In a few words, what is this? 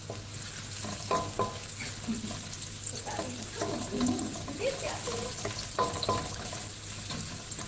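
frying food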